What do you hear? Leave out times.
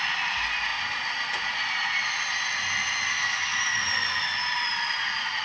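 Simulated diesel locomotive engine sound from a Soundtraxx Tsunami sound decoder in a model locomotive, played through its small speaker. It is thin, with little bass, and its pitch winds slowly down as the locomotive eases to a stop.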